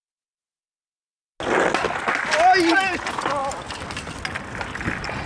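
Dead silence for about a second and a half, then a skateboard rolling and clattering on pavement, with sharp clacks of the board and wheels. A short shout of a voice comes in the middle, and the sound cuts off suddenly near the end.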